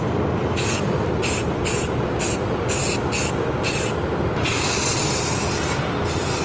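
Aerosol can of gray spray primer hissing in a quick series of short bursts, then in longer continuous sprays near the end, over a steady low rumble.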